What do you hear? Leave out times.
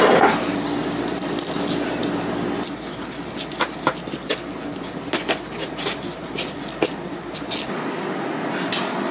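Wooden spoon stirring and scraping rice mixed with basil pesto in a glass mixing bowl.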